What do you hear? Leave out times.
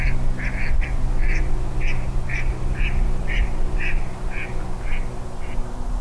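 Ducks quacking.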